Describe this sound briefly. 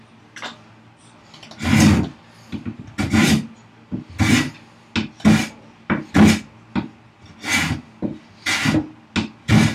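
Metal hand plane taking strokes along the edge of a wooden board.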